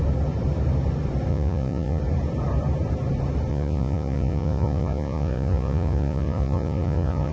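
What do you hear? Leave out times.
Steady low rumble of airflow and engine noise inside an Airbus A320 cockpit on final approach.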